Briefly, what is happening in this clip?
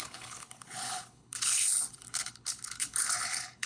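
Small plastic Mater tow-truck Happy Meal toy rolled back and forth by hand across a hard countertop, its wheels and plastic works rattling and rasping in about five short strokes.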